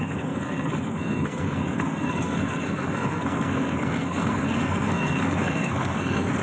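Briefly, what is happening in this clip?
Yanmar YH700 rice combine harvester running while it cuts rice: the diesel engine's steady drone together with the noise of the header and threshing machinery.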